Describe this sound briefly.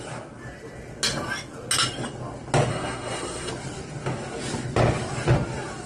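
A spoon stirring soup in a stainless steel saucepan, scraping faintly with about six sharp clinks against the pot.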